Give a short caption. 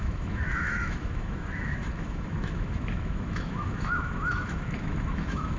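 Crows cawing in short repeated calls, several caws in a row with brief pauses between the runs, over a steady low background noise.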